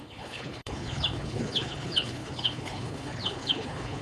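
Chickens calling in a yard: a run of short, high, falling peeps, about two a second, starting just after a sudden break in the sound about a second in.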